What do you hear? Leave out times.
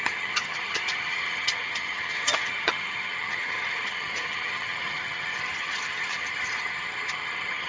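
Steady hissing of open flames at a camp cooking table, with scattered sharp clicks and light metal clinks.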